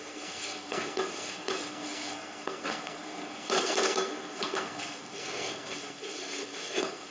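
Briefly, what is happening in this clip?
Long kitchen knife clinking and scraping against a glass cake plate as a génoise sponge cake is sawed through horizontally and turned on the plate. Irregular knocks and scrapes.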